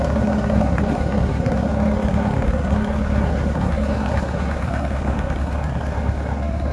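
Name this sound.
skid steer engine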